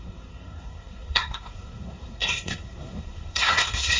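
Metal cookware on a charcoal kettle grill clinking: a sharp clink about one and a half seconds in, then a louder rattling scrape near the end, over a steady low rumble.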